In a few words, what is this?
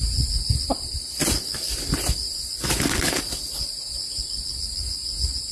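rustling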